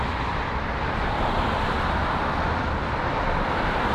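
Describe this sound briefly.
Road traffic on a street.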